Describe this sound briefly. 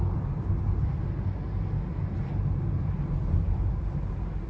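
A car's low, steady engine and road rumble heard from inside the cabin while driving at town speed.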